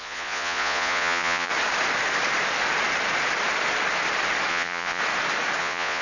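Audience applauding: a few first claps, building within about a second into full, steady clapping that starts to taper near the end.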